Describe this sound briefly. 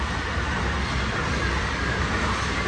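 A train passing by, its noise holding steady.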